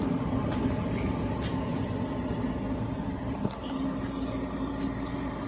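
Cheap 12 V 5 kW diesel air heater humming steadily through its shutdown process after being switched off, its fan still running. A few faint ticks sound over the hum.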